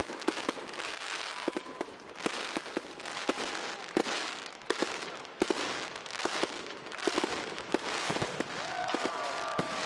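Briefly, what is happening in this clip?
Aerial fireworks display: a dense, continuous crackling from bursting white crackle stars, broken by many sharp bangs of shells going off.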